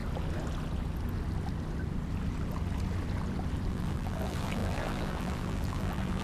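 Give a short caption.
Steady wind and water noise over a low, constant hum.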